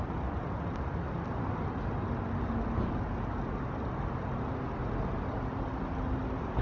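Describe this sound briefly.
Steady outdoor street noise.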